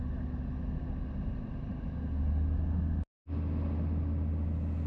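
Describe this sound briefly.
Hino truck's diesel engine running under load to drive the Tadano truck-mounted crane's hydraulics while the boom is worked by radio remote.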